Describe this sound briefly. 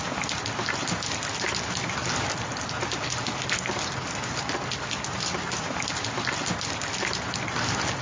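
Steady rain falling on a surface: a dense patter of drops over an even hiss, the cover sound of a subliminal recording.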